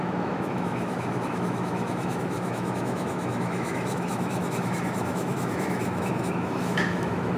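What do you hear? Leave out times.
Pencil lead rubbing and scratching on paper in quick shading strokes, over a faint steady hum.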